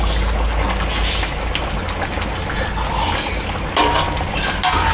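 Rendang curry simmering and bubbling in a metal wok as a metal spatula stirs it, with a sharp clack of the spatula against the wok about four seconds in and a lighter one just before the end.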